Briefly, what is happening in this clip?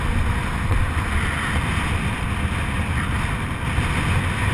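Wind rushing over the microphone with a steady low rumble, as from a track bike riding round the velodrome.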